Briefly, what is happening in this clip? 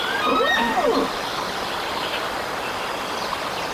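Wild songbirds chirping and singing on and off over a steady outdoor hiss.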